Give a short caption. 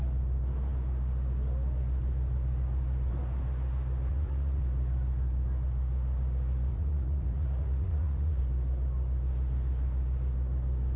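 Boat engine running steadily underway: a deep, even drone with a low hum that never changes.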